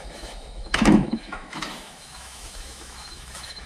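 Wooden garden gate with a metal slide-bolt latch knocking once about a second in.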